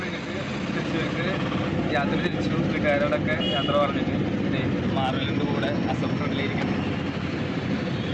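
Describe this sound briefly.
Loud, steady vehicle cabin noise, engine and road rumble, with a man's voice talking over it.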